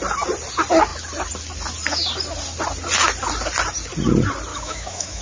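Mostly quiet, with a few faint, scattered clucks from free-range chickens.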